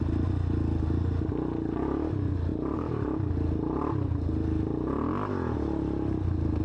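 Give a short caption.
Small ATV engine running continuously as the quad is ridden, its revs rising and falling, with occasional clatter.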